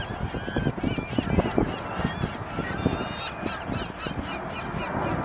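A large mixed flock of gulls (ring-billed, western and California gulls) calling all at once, many short overlapping cries and squeals, with wind buffeting the microphone.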